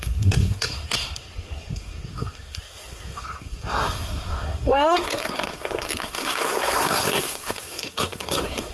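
Hands digging and rustling through loose garden soil and footsteps on the dirt bed, with three sharp clicks about half a second in and a short rising voice sound about halfway through.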